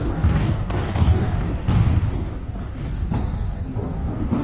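Basketball bouncing and players' footfalls thudding on a hardwood gym floor, with short high sneaker squeaks, the sharpest about four seconds in.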